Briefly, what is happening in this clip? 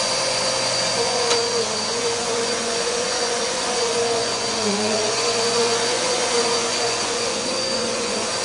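Electrolux Powerlite 1700 W bagged upright vacuum cleaner switched on and pushed over carpet.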